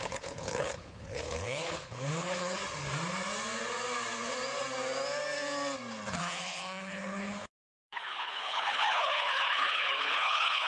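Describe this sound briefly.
Mazda RX-7 rally car's rotary engine revving hard as it passes on a gravel stage, its pitch climbing and dropping several times through gear changes.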